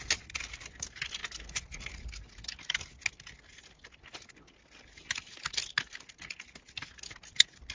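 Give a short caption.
Seat belt retractor's flat steel return spring being coiled back into its plastic housing by hand: scattered small metallic clicks and light rattles, irregular throughout.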